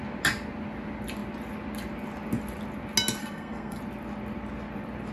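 Metal spoon and fork tapping and clinking on ceramic plates while serving food: a sharp tap about half a second in and a ringing clink a little before the middle, over a faint steady hum.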